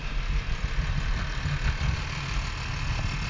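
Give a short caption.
Caterpillar D6K2 track-type tractor (bulldozer) running and moving.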